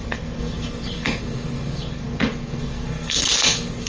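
Tarot cards being handled on a table: three light clicks as cards are set down or flicked, then a brief rustle of cards near the end.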